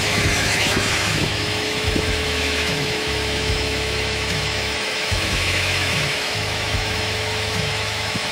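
Numatic Henry Wash carpet extractor's vacuum motor running steadily with a constant hum, its wand sucking water out of a soaked carpet car mat.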